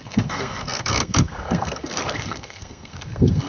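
Water sloshing and splashing around a drifting boat, with irregular knocks and wind on the microphone.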